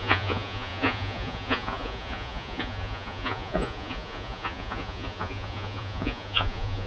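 Eating sounds: scattered small clicks and smacks of chewing, and of fingers mixing rice and soup on a plate, over a low steady hum.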